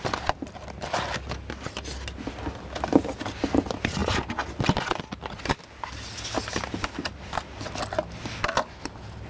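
Clear plastic packaging crinkling and rustling in the hands, with irregular small clicks and taps, as a small plastic tape measure is unwrapped.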